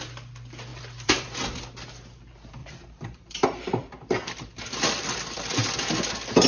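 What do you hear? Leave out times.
Kitchen handling sounds: a few sharp knocks.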